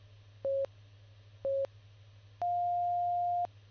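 Workout interval timer counting down: two short beeps a second apart, then one long, higher beep marking the end of the work interval.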